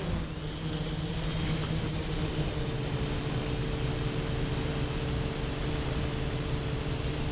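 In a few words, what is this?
quadcopter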